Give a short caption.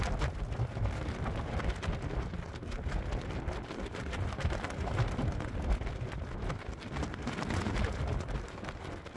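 Very high wind gusting hard, buffeting the microphone with a loud rumbling roar that rises and falls from gust to gust.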